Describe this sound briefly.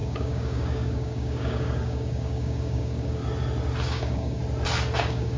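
A few soft knocks and one sharp click.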